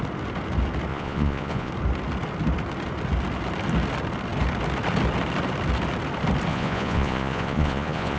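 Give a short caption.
Steady hiss of rain falling on a car.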